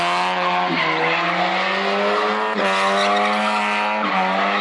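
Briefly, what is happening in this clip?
Mazda MX-5's four-cylinder engine revving hard while drifting, tyres squealing and scrubbing. The engine pitch mostly holds steady.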